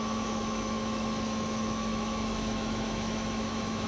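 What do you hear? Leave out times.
CNC machine running steadily: an unchanging mechanical hum with a low tone and a thinner high whine above it.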